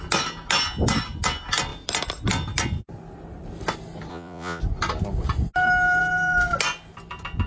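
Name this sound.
power hammer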